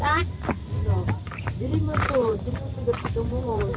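Crickets chirring in a steady high tone, under faint voices of people talking some way off.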